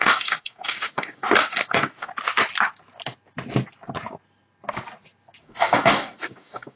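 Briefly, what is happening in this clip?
Plastic wrap and foil card packs crinkling and rustling in irregular bursts as a box of football trading cards is unwrapped and its packs are pulled out by hand.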